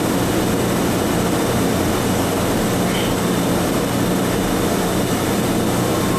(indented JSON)
{
  "title": "Norma Triangle, West Hollywood, Kalifornien, USA - Home Sound",
  "date": "2013-12-30 15:20:00",
  "description": "829, North San Vicente Boulevard, Backyard of the Apartement Compound, early afternoon. Distant City sounds, birds and A/C sound. Zoom Recorder H2n",
  "latitude": "34.09",
  "longitude": "-118.38",
  "altitude": "79",
  "timezone": "America/Los_Angeles"
}